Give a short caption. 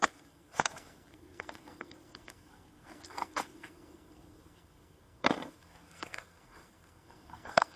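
A plastic-wrapped cardboard parcel being cut open with a utility knife and unpacked: scattered sharp snaps, crackles and scrapes of plastic, cardboard and bubble wrap.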